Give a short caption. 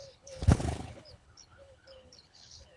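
Small birds chirping at a tailorbird nest.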